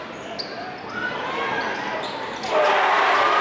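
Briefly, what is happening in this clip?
Basketball dribbled on a hardwood gym court, with the voices of players and spectators echoing in the hall.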